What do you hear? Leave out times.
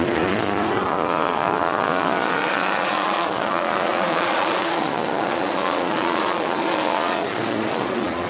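A field of winged 360 sprint cars racing on a dirt oval, their V8 engines rising and falling in pitch as the cars run through the turns and down the straights.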